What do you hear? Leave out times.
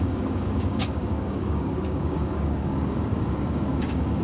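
Steady low drone of an Airbus A320 in flight, heard inside its lavatory: engine and airflow noise.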